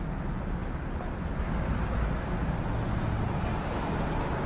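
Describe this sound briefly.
City street traffic: a steady rumble of passing vehicles.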